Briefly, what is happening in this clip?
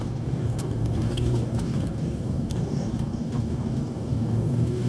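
Van driving slowly, heard from inside the cab: a steady low engine and tyre rumble with scattered small clicks and crackles as it rolls over gravel.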